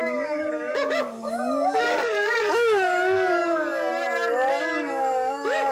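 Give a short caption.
Several dogs howling together from a video, long overlapping howls that slowly fall in pitch.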